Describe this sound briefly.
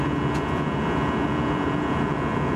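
Airbus A320 jet engine and airflow heard from inside the passenger cabin in flight: a steady drone with a rushing noise and several steady hum tones.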